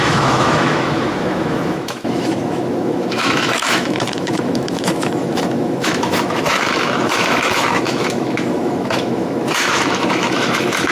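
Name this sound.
metal parts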